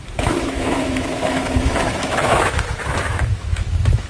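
Downhill mountain bike rolling in and off a large drop: tyre rolling noise with a steady buzz for a couple of seconds, then sharp knocks as it touches down and rolls out, with low wind rumble on the microphone.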